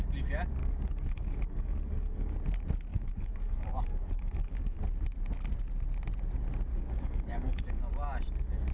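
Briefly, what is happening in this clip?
Car engine and road noise heard inside the cabin while driving, a steady low drone.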